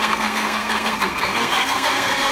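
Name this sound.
blender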